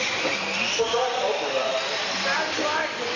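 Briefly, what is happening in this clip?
Radio-controlled cars running on a dirt track, their motors whining and rising in pitch as they accelerate, with people talking.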